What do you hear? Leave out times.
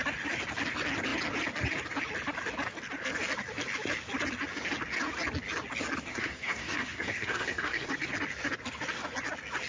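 A large flock of mallards quacking, many calls overlapping in a continuous chatter without a break.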